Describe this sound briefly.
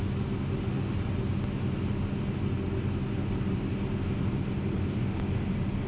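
Combine harvesters running while harvesting corn, one of them a Case IH 7150 with a 12-row corn head working alongside. Their diesel engines and threshing machinery make a steady drone with a low, even hum.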